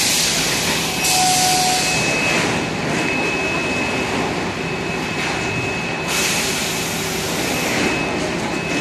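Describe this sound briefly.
Bottling-plant machinery running: a steady mechanical din with a thin, constant high whine, broken by several short bursts of hissing.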